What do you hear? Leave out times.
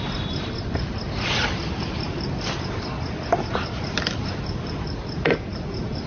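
Scattered light knocks, clicks and scrapes of oranges being handled, torn open by hand and cut with a knife.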